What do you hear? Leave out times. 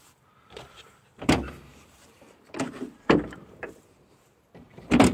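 The rear doors of an Opel Combo van being unlatched and swung open, a handful of separate clunks and knocks from the handle, latch and door panels.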